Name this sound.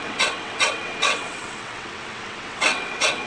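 table saw blade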